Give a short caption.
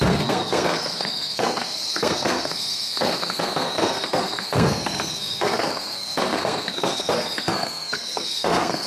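Fireworks display.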